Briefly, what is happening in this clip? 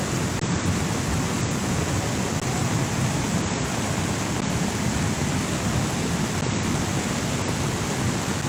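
Floodwater rushing down a street in a fast torrent: a loud, unbroken, steady rush of water.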